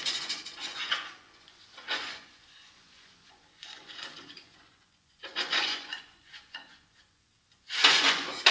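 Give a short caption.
Small stainless-steel parts slid and set down on a steel sheet: metal scraping and clinking in several short bursts.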